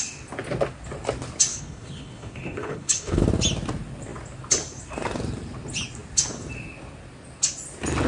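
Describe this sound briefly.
Small wild birds at a fruit feeder on a corrugated fibre-cement roof: scattered chirps and short calls.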